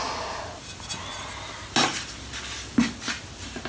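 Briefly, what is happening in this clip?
Powdered silica poured from a plastic scoop into a stainless steel bowl, a soft hiss of sliding powder.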